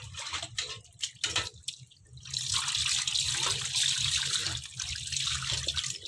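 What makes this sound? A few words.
water splashing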